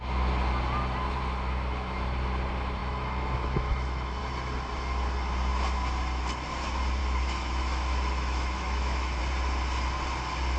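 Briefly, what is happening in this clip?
Boat engine running steadily under way, a constant drone with a heavy low rumble.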